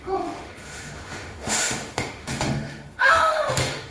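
A few thuds of a small ball bouncing on the floor, mixed with children's voices; near the end a child gives a loud, pitched shout.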